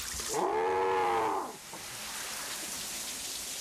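Water in a sauna making a steady rain-like hiss, louder at the very start. About a second in, a short pitched tone rises and falls over roughly a second.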